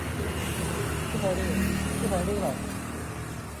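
Steady motor-vehicle noise from passing road traffic, easing off slightly over the few seconds, with faint distant voices around the middle.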